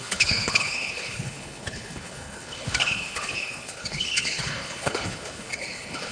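Badminton rally: sharp cracks of a shuttlecock struck by rackets, with the players' shoes squeaking and thudding on the court mat between shots.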